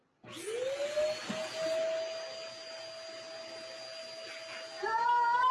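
Vacuum cleaner motor starting up as it is plugged in: a whine that rises in pitch and then holds steady over a rush of air. About four and a half seconds in, a loud, wavering high-pitched cry joins over it.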